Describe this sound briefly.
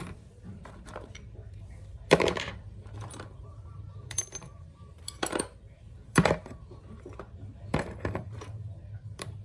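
Small metal parts and tools clinking and knocking against one another and a hard surface, in irregular sharp clicks and taps, as in hands-on engine work.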